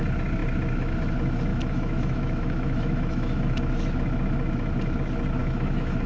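Mercedes-Benz Citaro city bus's rear-mounted diesel engine idling steadily while the bus stands at a stop.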